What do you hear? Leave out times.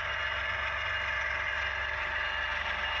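HO-scale model train running past.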